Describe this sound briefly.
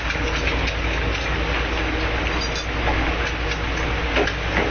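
Eggs frying in hot oil in a non-stick pan, a steady sizzle with many small pops and crackles.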